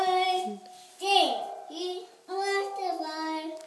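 A toddler singing held notes into a toy microphone in about four short phrases with brief pauses between them; no clear words.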